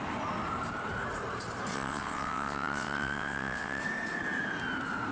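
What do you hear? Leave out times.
Fire engine siren sounding a wail that sweeps slowly up and down.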